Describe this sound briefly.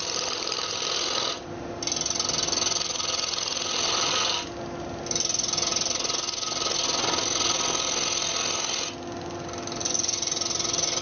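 A gouge roughing down a dry laburnum log spinning on a wood lathe: a continuous rasping hiss of the cut, broken by about seven short pauses where the tool comes off the wood. Under it is the steady hum of the lathe and the dust extractor.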